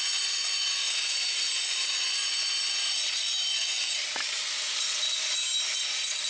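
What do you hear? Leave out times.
Handheld angle grinder with a masonry cutting blade cutting a natural stone ledger panel, its motor a steady high whine.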